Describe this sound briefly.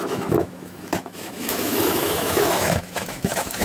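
Unpacking a cardboard shipping box by hand: cardboard flaps scraping and knocking, deflated plastic air-pillow packing bags crinkling, and a boxed tablet being lifted out, in a run of clicks and short rustling spells.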